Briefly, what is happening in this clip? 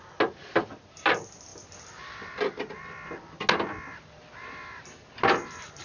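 Wooden lids, a plastic insert and a plywood seat being handled and fitted into a wooden dry separating toilet box: an irregular run of wooden knocks, clicks and taps.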